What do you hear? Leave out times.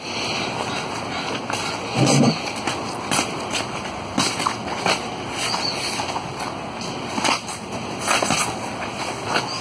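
Foam-padded practice spears knocking and clacking against each other in irregular strikes during sparring.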